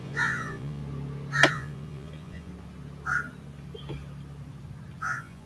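A sharp computer mouse click about one and a half seconds in, over a faint steady hum, with three short, faint harsh sounds spaced about two seconds apart.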